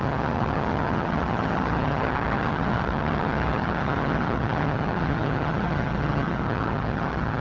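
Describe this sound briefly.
Widebody jet airliner's engines at takeoff thrust during its takeoff roll, heard across the airfield as a steady broad rumble, mixed with road traffic.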